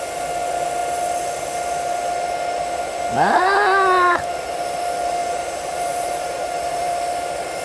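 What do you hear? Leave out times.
TIG welding arc burning steadily during a vertical-up root pass: a constant hiss with an even, steady tone.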